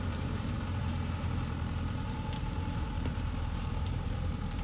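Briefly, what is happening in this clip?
Diesel engine of a DongFeng truck loaded with acacia logs, running steadily as the truck drives along a rough dirt track.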